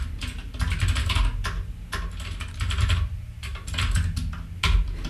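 Typing on a computer keyboard: quick runs of key clicks in bursts, with brief pauses between them.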